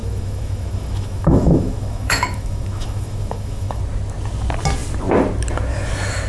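China dishes knocking and clinking: a small ceramic bowl is put down with a dull knock about a second in, followed by a sharp clink of china and a few lighter clicks later on.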